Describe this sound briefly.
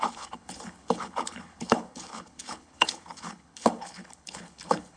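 Stone pestle pounding and grinding roasted green chiles, garlic and salt in a volcanic-stone molcajete.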